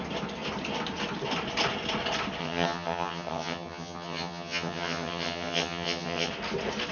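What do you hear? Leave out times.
Honey extractor running, a steady mechanical whirr with a gear-like rattle, with scattered clicks and knocks over it.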